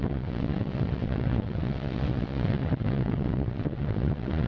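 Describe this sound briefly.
Strong force 6 wind buffeting the microphone in a loud, steady rush, with surf breaking on the shore underneath.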